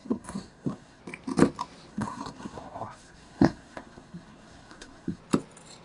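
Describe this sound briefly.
Large fabric shears cutting across a worn, faded blue European chore coat, a run of irregular crunchy snips through the heavy cloth with fabric rustling between them.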